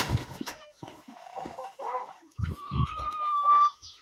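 Domestic chickens clucking, with one long, steady call near the end.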